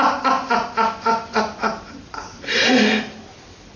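A man laughing heartily: a run of "ha-ha" pulses, about four a second, that dies away over the first two seconds, followed by a short breathy outbreath about three seconds in.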